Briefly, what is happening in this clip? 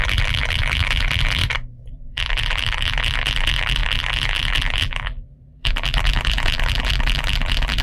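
Fast typing on a Weikav Record V2 mechanical keyboard fitted with MZ Studio Z1 switches and Domikey Semiconductor keycaps.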